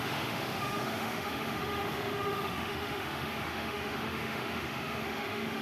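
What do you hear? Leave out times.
KRDI diesel railcar set rolling slowly past at close range: a steady noise of wheels on rail and machinery hum.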